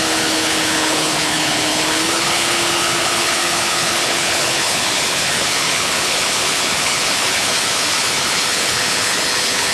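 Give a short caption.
MGB B-series four-cylinder engine with a crossflow head, running on an engine dynamometer.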